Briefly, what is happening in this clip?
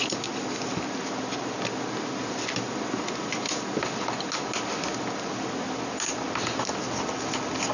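Scattered small clicks and taps of a small T5 Torx screwdriver and tiny screws on the plastic back casing of a GPS unit, as the screws are backed out and set down and the unit is handled.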